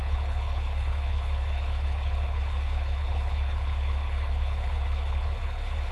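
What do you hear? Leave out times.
Fire truck's engine idling steadily, a low hum heard from inside the cab.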